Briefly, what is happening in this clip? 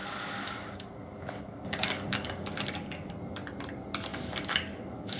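Stiff paper crinkling and crackling in short irregular crackles as the folded walls of a paper mold are peeled down and flattened away from a slab of set chocolate ganache.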